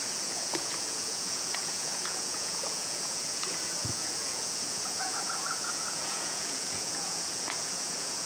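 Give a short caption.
Steady high-pitched hiss of outdoor ambience around the sea lion pool.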